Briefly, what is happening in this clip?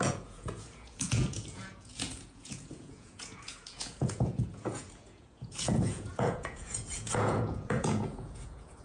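Scattered knocks and scrapes of a knife and a beef hoof on a wooden chopping block, one briefly ringing.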